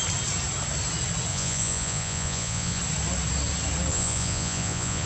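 Steady outdoor background: a constant low rumble under an unbroken thin high-pitched whine, with a few faint ticks.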